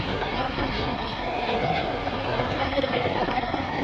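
Yamaha Factor 150's single-cylinder engine running steadily as the motorcycle rolls over cobblestones, under a dense steady rumble of road and wind noise.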